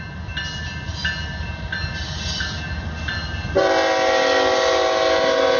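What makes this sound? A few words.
train horn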